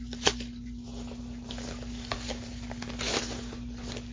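Hands handling a Coach canvas purse with its wallet and paper card: rustling and crinkling, with a sharp click about half a second in and a louder crinkly stretch past the middle. A steady low hum runs underneath.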